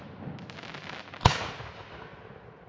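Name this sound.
fireworks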